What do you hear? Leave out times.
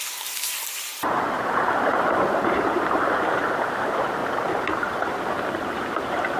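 Underwater sound picked up by a camera in a housing on a crab wheel.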